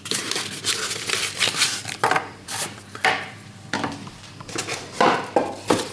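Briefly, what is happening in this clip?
Cardboard being folded, taped and handled on a metal workbench.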